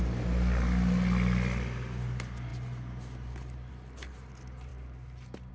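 A motor vehicle's engine running steadily and then fading away over several seconds. A few sharp clicks come from gear being handled in a nylon sling bag.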